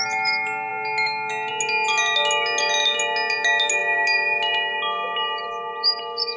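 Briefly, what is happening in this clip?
Two Koshi wind chimes, bamboo tubes with tuned metal rods struck by an inner clapper, ringing as the breeze swings them. Overlapping bell-like notes ring on and blend, with new strikes throughout.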